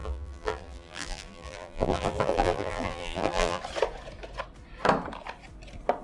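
Cardboard and plastic headphone packaging being opened and handled: the inner sleeve and tray are slid out of the box with scraping, rustling and light knocks, and one sharper knock a little after the middle.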